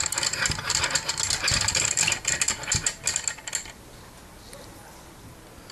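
Metal-and-plastic microscope stand holder being handled and screwed together, a dense run of small clicks and rattles for about four seconds, then it stops.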